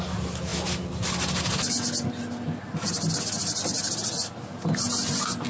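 Gritty scraping of a plastic spatula against a concrete bowl and the plastic mould as wet cement mix is scooped and packed in, in two spells, the first about two seconds long and the second shorter.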